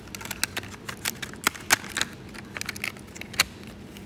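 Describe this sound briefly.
Irregular plastic clicks, taps and light rattles from hands handling the ESKY 300 V2 micro helicopter's plastic fuselage and canopy, over a steady low hum.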